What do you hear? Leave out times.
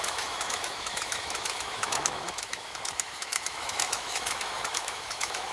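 A motorcycle engine running at low speed, with wind rush and a fast, irregular clatter of rattling over it.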